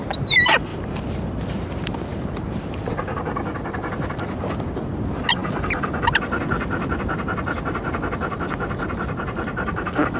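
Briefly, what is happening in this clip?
A dog panting steadily.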